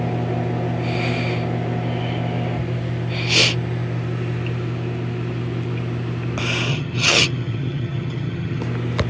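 Microwave oven running with a steady low hum while it cooks. Short breathy sniffs cut in about three and a half seconds in and twice around seven seconds, and a few light clicks come near the end.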